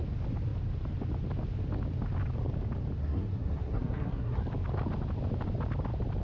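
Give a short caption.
Heavy wind buffeting the microphone aboard a motorboat running fast, with rushing, splashing water. The steady low rumble is broken by many short gusts and splashes.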